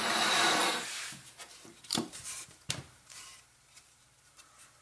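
A slab of old cherry wood scraping across a particleboard workbench top, loud for about a second, then two sharp wooden knocks a little after two seconds in, less than a second apart, as the board is set down and handled, followed by faint handling rustle.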